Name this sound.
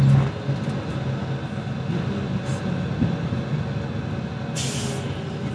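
bus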